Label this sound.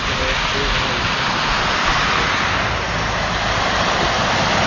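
surf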